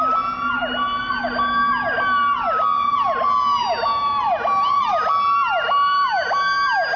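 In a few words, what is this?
siren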